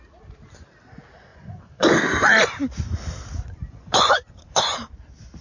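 A person coughing close to the microphone: a long, harsh cough about two seconds in, then two shorter coughs near the end.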